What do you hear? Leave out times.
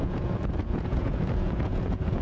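Mazda MX-5's four-cylinder engine running hard on track, its note rising and falling with the revs. Heavy wind noise on the microphone from the open top runs over it.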